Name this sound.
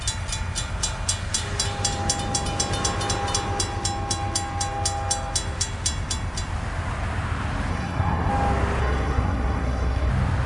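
crossing bell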